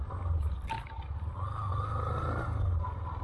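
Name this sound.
motorcycle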